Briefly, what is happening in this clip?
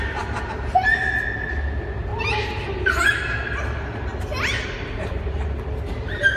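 Excited high-pitched squeals and laughing shrieks from young children, about five of them, each sweeping sharply upward in pitch, over a steady low hum of a large indoor room.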